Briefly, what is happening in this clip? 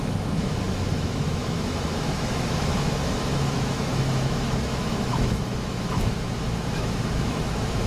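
Cessna light aircraft's piston engine and propeller droning steadily, heard inside the cabin over rushing air on final approach.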